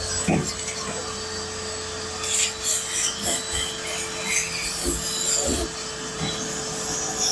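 Irregular scraping and rubbing with scattered clicks and knocks as dryer sheet-metal parts and debris are handled, over a faint steady hum.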